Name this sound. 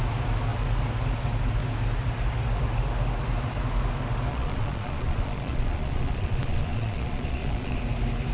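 car engine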